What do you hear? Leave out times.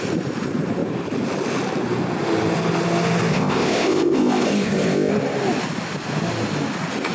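Sea-Doo Spark jet ski's three-cylinder Rotax 900 ACE engine revving up and down through hard powerslide turns, over the rush of the jet and its spray. The pitch rises and falls again and again.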